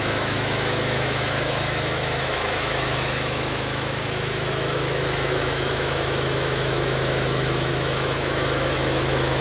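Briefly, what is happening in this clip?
John Deere Z916B zero-turn mower's engine running steadily.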